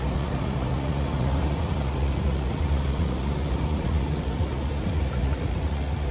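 Steady low rumble with a fainter hiss while riding in an open-sided aerial tram car moving along its cable.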